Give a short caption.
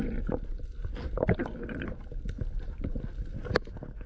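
Water sloshing and gurgling around a small boat at sea, over a steady low rumble.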